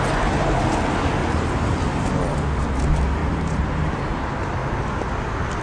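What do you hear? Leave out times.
Road traffic on a busy city avenue: a steady wash of cars driving past with low engine rumble.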